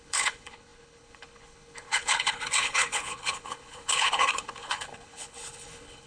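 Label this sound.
metal case handling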